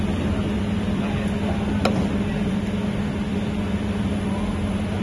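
Spring-coiling machine running with a steady mechanical hum while its tooling forms wire into coil springs, with one sharp click about two seconds in.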